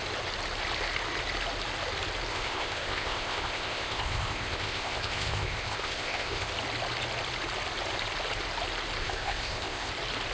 中路坑溪, 埔里鎮桃米里, Taiwan - Stream
Stream sound, birds sound
Puli Township, Nantou County, Taiwan, 16 September, ~11:00